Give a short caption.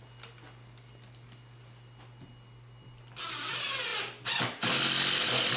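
Cordless drill driving screws through a projector mount bracket into the ceiling.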